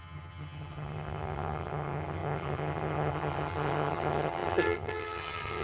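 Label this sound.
diesel pickup truck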